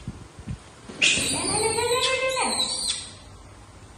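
Baby macaque screaming: one loud, shrill call of about two seconds, starting about a second in, rising and then falling in pitch.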